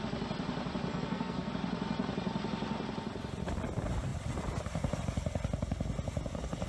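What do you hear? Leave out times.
CH-47 Chinook tandem-rotor helicopter lifting a slung load.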